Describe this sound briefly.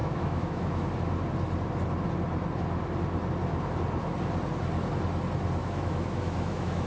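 Steady low hum of a ship's engine and machinery, an even drone with constant undertones that does not change.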